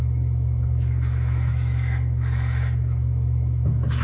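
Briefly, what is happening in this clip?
Pencil scratching on paper as a number is written, over a steady low hum.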